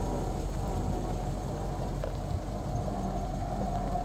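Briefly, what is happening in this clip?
A steady, continuous low engine rumble, like a vehicle running, with no clear change over the whole stretch.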